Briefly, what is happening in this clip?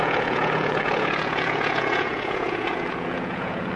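Piston-engined propeller aircraft flying display passes overhead, the engine drone rising and falling in pitch and loudness as the aircraft manoeuvres.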